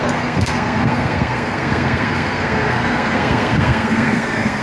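City street traffic noise: a steady low hum of vehicles at the intersection with a few faint clicks, and the noise of a vehicle growing near the end.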